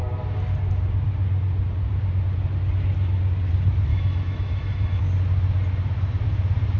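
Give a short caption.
CSX diesel freight locomotive approaching, its engine a steady low rumble growing louder, while its air horn sounds the grade-crossing signal.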